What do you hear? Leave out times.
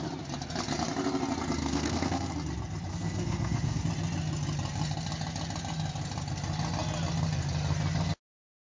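A car engine idling steadily, with people talking in the background.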